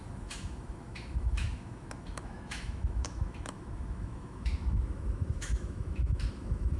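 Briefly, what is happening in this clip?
Plastic push-buttons on handheld gate remote controls clicking as they are pressed, about fifteen sharp clicks at uneven intervals.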